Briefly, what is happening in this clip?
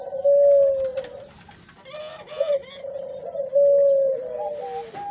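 A flock of Barbary doves (puter) cooing, many birds at once, their coos overlapping into a near-continuous chorus, with a few louder coos close by.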